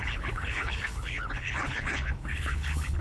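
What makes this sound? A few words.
duck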